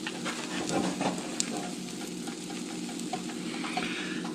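Pancake frying in a cast-iron skillet: a faint, steady sizzle with scattered tiny pops and crackles.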